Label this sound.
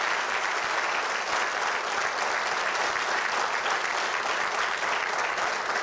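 applause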